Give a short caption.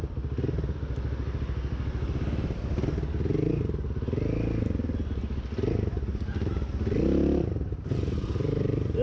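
Hanway Scrambler 250 motorcycle's single-cylinder, air-cooled four-stroke engine running steadily while the bike is ridden.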